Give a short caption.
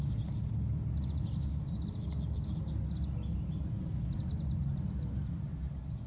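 Steady low outdoor rumble.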